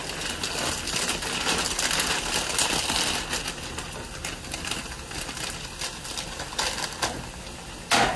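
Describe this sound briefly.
Stir-fry vegetables sizzling and crackling in a very hot wok over a charcoal fire, with tongs scraping and a plastic bag crinkling.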